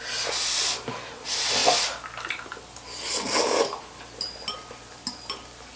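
Slurping of instant noodles and broth, three noisy sucks in the first half, followed by light clicks of cutlery against a bowl.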